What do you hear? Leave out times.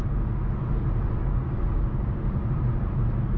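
Mercedes-Benz GLA250's turbocharged 2.0-litre four-cylinder petrol engine and tyres while driving at a steady speed: an even low engine hum over road rumble, with no revving or gear changes standing out.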